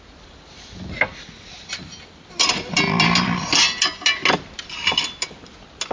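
Metal camp gear being handled on a wooden shelf: a single sharp click, then a dense clatter of clinks and knocks for about two seconds, tailing off into a few scattered clicks.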